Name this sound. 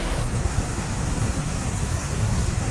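pink noise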